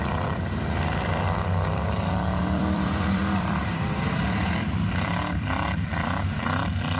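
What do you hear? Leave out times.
Several full-size pickup trucks' engines revving hard and rising and falling in pitch as they drive around a demolition derby.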